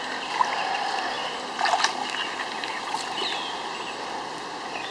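River water sloshing and splashing around a stand-up paddleboard as a person climbs aboard, with a short cluster of knocks and splashes a little past one and a half seconds in and a few short high chirps.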